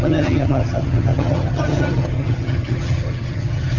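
A man talking for about two seconds over a steady low rumble, then quieter, broken voice sounds with the rumble going on underneath.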